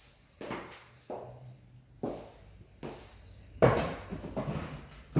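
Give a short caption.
Footsteps on a hardwood floor.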